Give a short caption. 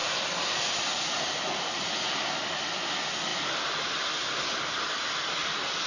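Cutting torch hissing steadily as its flame cuts through steel, trimming off the remains of a bracket on a loader attachment frame.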